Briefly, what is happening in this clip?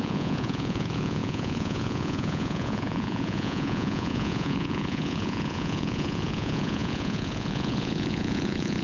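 Mini bike engine running steadily under way, a constant low rumble without pauses.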